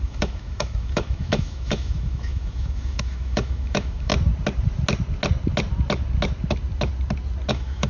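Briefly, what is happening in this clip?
A small knife chopping at wood against a log.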